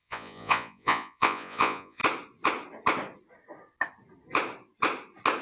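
Wooden mallet striking a cedar log blank on a lathe: about a dozen sharp, ringing knocks at a steady pace of roughly two and a half a second, a few of them lighter taps.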